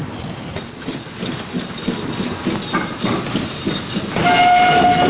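Steam locomotive running with a rough, irregular rumble, then its whistle sounds as one steady, loud note for about a second near the end.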